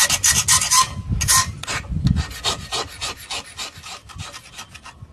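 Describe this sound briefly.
Hand tool scraping rust off the crankshaft of an International Type M engine next to the flywheel hub, metal on rusty metal.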